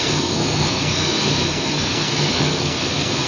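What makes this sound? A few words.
lathe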